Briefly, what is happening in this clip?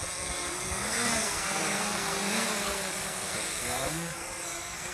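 DJI quadcopter drone flying close by, its propellers giving a buzzing whine whose pitch rises and falls as the motors speed up and slow down while it manoeuvres.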